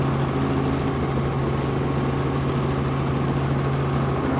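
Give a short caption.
Robinson R44 helicopter heard inside the cabin in flight: the engine and rotor drone steadily with a constant low hum.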